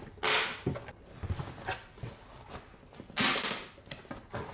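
Cardboard box being opened: two sharp cardboard slaps about three seconds apart as the lid and flaps are pulled open, with faint rustling and handling of the packaging between them.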